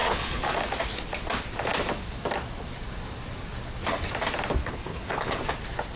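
Light clicks and taps of plastic electrical connectors and wiring being handled and pushed together, scattered irregularly with a short cluster about four seconds in.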